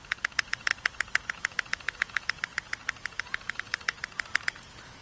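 Rapid, even typing on a gasket-mounted Keychron Q1 aluminium mechanical keyboard, about eight keystrokes a second, stopping about a second before the end. Despite a tape mod and case foam, the board still sounds hollow.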